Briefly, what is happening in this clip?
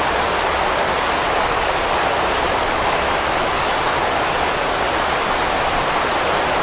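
Steady rush of flowing river water.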